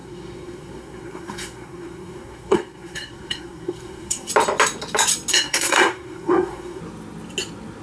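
Metal fork and knife clinking and scraping against a ceramic bowl, in a quick flurry of ringing clinks about halfway through. A single sharp knock comes shortly before it, the loudest sound.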